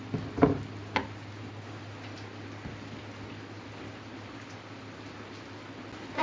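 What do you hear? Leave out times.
Large kitchen knife chopping on a round wooden chopping board.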